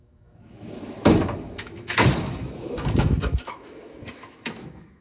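Steel toolbox drawers on ball-bearing slides being worked: a drawer rolls and shuts with two sharp clunks, then another rolls along its slides with a rumble, followed by two light clicks near the end.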